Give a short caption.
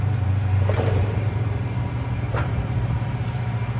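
Heavy diesel engine running steadily with a low hum.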